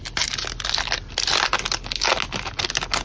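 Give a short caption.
Foil wrapper of a Yu-Gi-Oh! booster pack being crinkled and torn open by hand.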